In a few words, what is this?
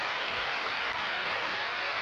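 water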